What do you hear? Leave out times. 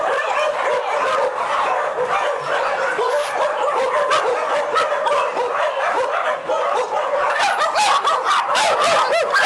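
A large group of dogs barking, yipping and whining all at once in a constant, loud din.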